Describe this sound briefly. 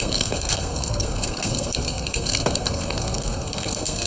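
Wood fire crackling, with frequent small snaps and pops over a steady low rumble.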